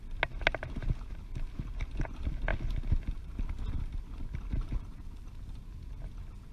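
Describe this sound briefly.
Wind rumbling on the microphone while cycling, a steady low buffeting.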